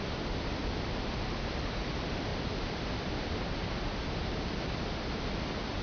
Croton Dam Rd, Croton-On-Hudson, NY, USA - Croton Dam
The intense roar of the waterfall colors the surroundings.
3 April 2010, ~13:00